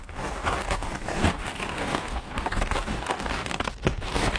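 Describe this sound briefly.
Packaging crinkling and rustling continuously as an unboxing haul is rummaged through, full of short crackles.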